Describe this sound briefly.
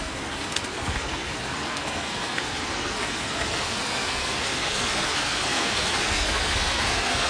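Steady rushing of flowing stream water.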